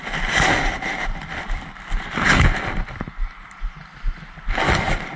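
Rustling of leaves, brush and clothing as someone moves through dense undergrowth, in irregular swells, with one sharp knock about two and a half seconds in.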